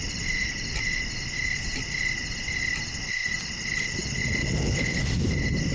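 Crickets chirping steadily, about two chirps a second, with a low rumble swelling near the end.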